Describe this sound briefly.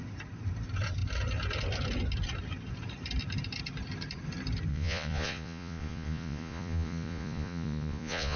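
Road and engine noise heard inside a moving car: a steady low rumble, louder for a stretch early on, with a few sharp knocks now and then.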